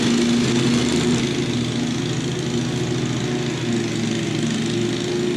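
Small lawn mower engine running at a steady pitch, a little quieter after about a second and a half.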